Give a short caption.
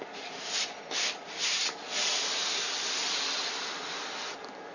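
Hand and bare feet rubbing and pressing a peel-and-stick floor plank down onto a wooden floor.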